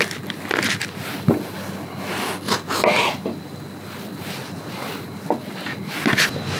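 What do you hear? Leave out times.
Small knife cutting the hulls off strawberries on a wooden cutting board: irregular knocks and clicks of the blade against the board, a few of them sharper than the rest.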